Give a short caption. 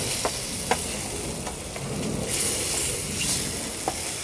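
Bacon and egg sizzling steadily in a frying pan over a small camp stove, with a few sharp clicks of the wooden spatula against the pan as the food is turned.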